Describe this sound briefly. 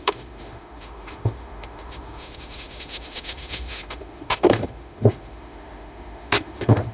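Kitchen food-preparation handling sounds.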